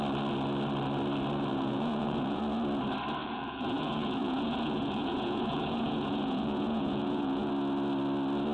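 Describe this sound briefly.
High-pressure drain jetter running at full pressure, driving a water-powered hydraulic root cutter through the sewer pipe to cut out tree roots.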